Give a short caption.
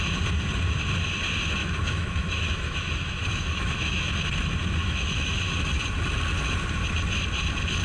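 Suzuki Bandit 1250S inline-four motorcycle running at road speed, its low engine drone mixed with heavy wind noise on the microphone.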